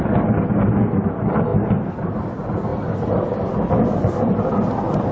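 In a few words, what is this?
thunder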